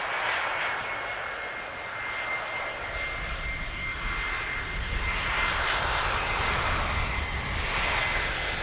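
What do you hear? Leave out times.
Embraer E175's twin CF34 turbofan engines on landing approach: a steady jet whine over a rushing noise that grows louder as the aircraft nears.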